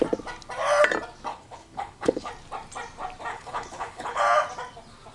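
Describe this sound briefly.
Live chickens clucking, with a rooster crowing at times.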